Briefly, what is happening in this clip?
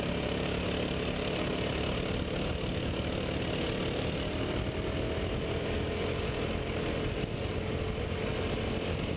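Kart engine running at speed on track, heard close from on board, its pitch rising and falling as it accelerates and slows through the corners.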